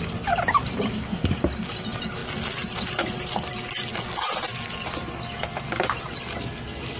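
Handling noises at a workbench: scattered small clicks and knocks, with two brief crinkles of a clear plastic bag about three and a half seconds in.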